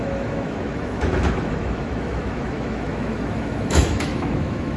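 Sliding doors of an R160 subway car opening at a station stop, with two sharp clunks close together about four seconds in over the car's steady running hum. A brief hiss comes about a second in.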